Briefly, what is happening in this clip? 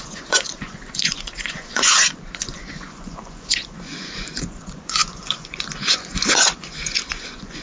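Close-up eating sounds: a steel spoon scraping and clicking against a steel plate of rice and cabbage curry, with chewing in between. The clicks come irregularly, a few sharper ones standing out from the rest.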